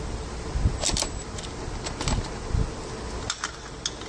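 Socket wrench on a long extension working an 8mm bolt on an engine's intake: irregular metallic clicks and clinks of the tool, with a few dull knocks.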